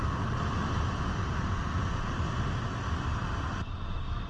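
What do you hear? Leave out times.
Royal Enfield Continental GT650's 650 cc parallel-twin engine running at cruising speed, with a heavy rush of wind noise from riding.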